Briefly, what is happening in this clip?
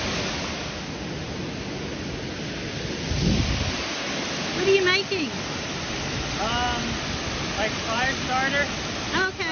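A large waterfall rushing over broad rock ledges, heard close up as a loud, steady wash of water noise.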